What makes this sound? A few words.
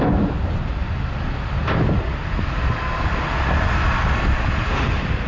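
traffic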